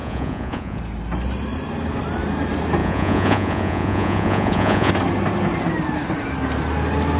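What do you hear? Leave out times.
Caterpillar D8R bulldozer working under load: its diesel engine runs heavily, its pitch rising and falling as it works, over the clank of its steel tracks.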